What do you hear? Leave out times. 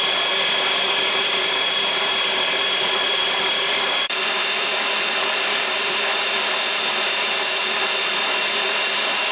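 Kenmore Elite Ovation 500 W tilt-head stand mixer running at high speed, creaming butter and sugar in its glass bowl.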